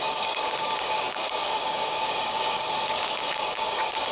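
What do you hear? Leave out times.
Steady static hiss with a faint steady tone, broken by scattered clicks and crackles, typical of the noisy sound track of an old, degraded video recording.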